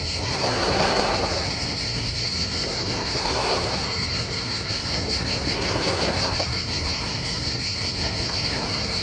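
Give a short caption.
A steady, high, rapidly pulsing insect chorus, crickets.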